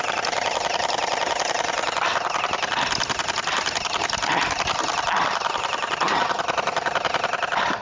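Splatrball electric gel blaster firing on full auto: a rapid, even rattle of about ten shots a second, held for several seconds.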